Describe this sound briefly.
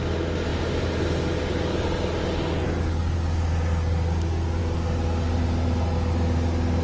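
Piston engine and propeller of a single-engine light plane in flight, heard inside the cabin as a loud, steady drone.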